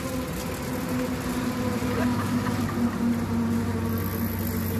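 Steady hum of a vehicle engine running at road speed, with a low rumble of road and wind noise.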